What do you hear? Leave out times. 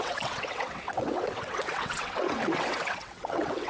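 Footsteps wading through shallow floodwater and wet grass.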